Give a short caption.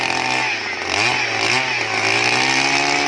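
Two-stroke petrol earth auger running hard as its spiral bit drills into the soil.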